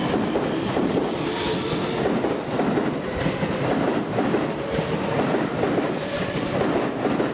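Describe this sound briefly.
Seibu 30000 series electric train pulling out of the station: electric motor tones gliding in pitch.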